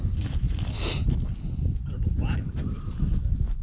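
Steady low rumble of wind buffeting the microphone outdoors, with brief indistinct voices.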